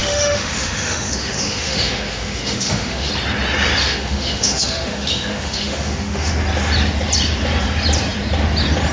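Small birds chirping and twittering in short, quick calls over a steady low background rumble.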